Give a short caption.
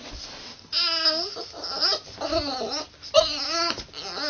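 Boston terrier howling and whining: a run of four drawn-out, wavering, yodel-like calls.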